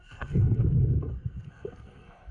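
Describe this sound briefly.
Scuba diver's exhaled bubbles from the regulator, heard underwater.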